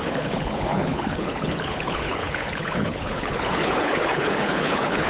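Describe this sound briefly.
Water rushing and splashing along the hull of a National 18 sailing dinghy moving under spinnaker, with wind buffeting the microphone.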